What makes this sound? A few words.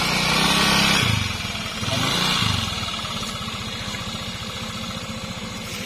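scooter engine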